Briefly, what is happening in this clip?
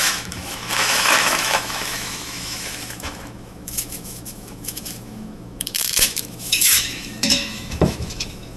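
Handfuls of dry spaghetti being snapped in half by hand: crackling and rustling of the brittle strands.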